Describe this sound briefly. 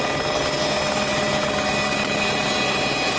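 Small propeller plane's engine droning steadily.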